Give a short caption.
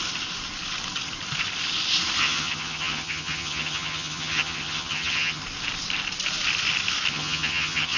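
Skis sliding and scraping over groomed snow.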